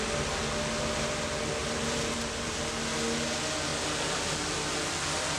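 SKYJIB multirotor drone hovering overhead: a steady whir of spinning propellers with several humming tones that waver in pitch.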